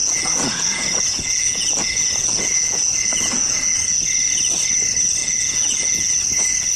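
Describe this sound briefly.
Night insect chorus of crickets: a steady, high pulsing trill over a lower chirp that repeats in an even rhythm.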